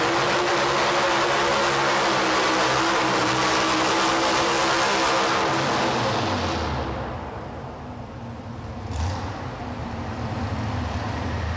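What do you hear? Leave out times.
Pro stock four-wheel-drive pulling truck's engine running flat out under load.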